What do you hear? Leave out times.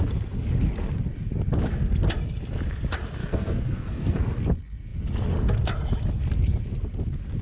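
Wind buffeting the microphone of a camera on a moving mountain bike, over the rumble of knobby tyres on a dirt trail, with frequent knocks and rattles from the bike taking bumps.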